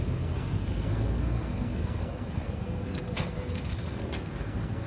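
Steady rumble of road traffic, with two sharp clicks, one a little over three seconds in and another about a second later.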